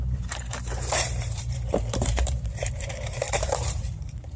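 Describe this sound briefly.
Footsteps in dry brush: twigs snapping and dry leaves crunching underfoot.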